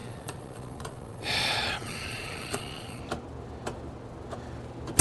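Screwdriver working on the screws of a steel radio-equipment chassis: faint clicks about every half second, a short hiss about one and a half seconds in, and one sharp click near the end, over a steady low hum.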